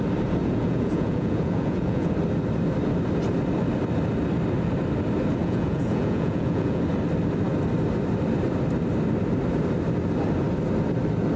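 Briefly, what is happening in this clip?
Steady in-flight cabin noise of an Airbus A320neo: a low, even roar of airflow and its CFM LEAP-1A engines, unchanging in level.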